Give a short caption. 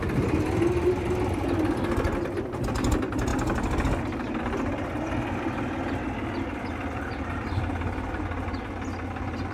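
Massey Ferguson 1035 DI tractor's three-cylinder diesel engine running under load as it pulls a loaded trailer.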